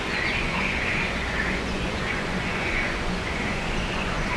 north from Funchal, levada towards Monte - frogs 1
lots of big frogs croaking in a stream a few meters below in a stream.